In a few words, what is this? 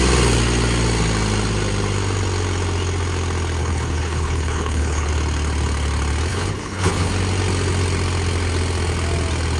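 tractor engine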